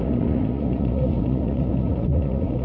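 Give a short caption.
Inside a diesel limited express train running at speed: a steady rumble of wheels on the rails and running gear.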